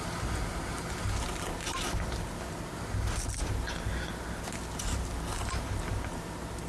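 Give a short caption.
Paper model parts being cut and handled.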